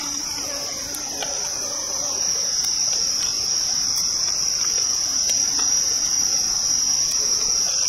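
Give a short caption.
Steady, high-pitched drone of insects in the background, with a few faint ticks.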